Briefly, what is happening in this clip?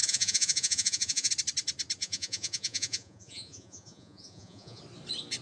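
Male village indigobird singing.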